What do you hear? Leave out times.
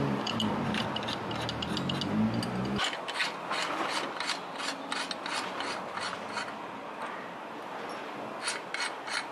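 Metal clicks and scraping as the threaded headset of a 1970s Motobecane Mirage Mixte is taken apart by hand: the locknut, washer and adjustable cup are unscrewed and lifted off the head tube.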